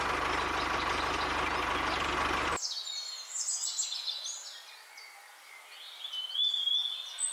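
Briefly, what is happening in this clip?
Tractor engine sound running steadily with a faint held tone.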